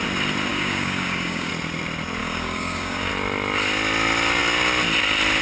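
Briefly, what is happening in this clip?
Honda supermoto motorcycle engine under way, its revs rising and falling as it accelerates and shifts through the gears.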